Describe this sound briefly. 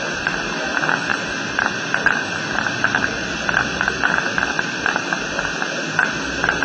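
Dental suction running: a steady, faintly whistling hiss with many small irregular clicks and crackles.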